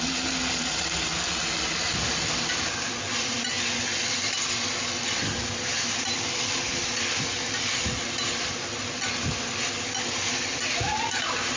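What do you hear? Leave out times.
Onions and bell peppers sizzling in a stainless-steel kadai while a metal spatula stirs them, with frequent clicks and scrapes of the spatula on the pan.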